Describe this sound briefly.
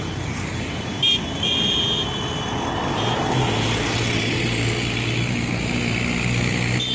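Highway traffic with motorcycles and a scooter passing close.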